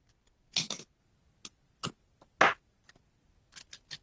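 Cut paper being handled and pressed together while gluing: a scatter of short, sharp rustles and light clicks, the loudest about a second in and twice more a little past halfway.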